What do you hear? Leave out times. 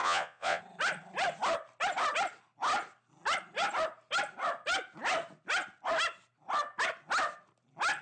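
Two Shetland sheepdogs barking loudly in quick, almost nonstop volleys.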